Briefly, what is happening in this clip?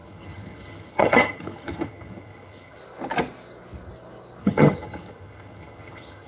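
Thin clear plastic dome being handled against a cardboard box: four short crinkling knocks.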